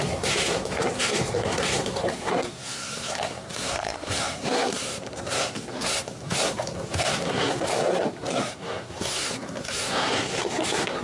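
Push broom sweeping grit and cutting debris across a concrete driveway in repeated short scraping strokes, then brushing it into a dustpan.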